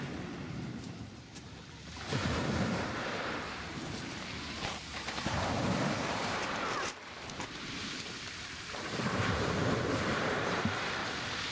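Black Sea waves breaking on a pebble beach, crashing in loud surges every two to three seconds, with the hiss and clatter of pebbles dragged in the backwash.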